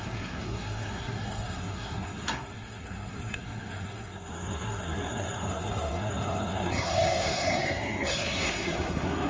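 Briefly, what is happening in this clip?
Russian electric locomotives passing at line speed, rumbling and whining with steady electrical tones: first an EP1 with a short work train.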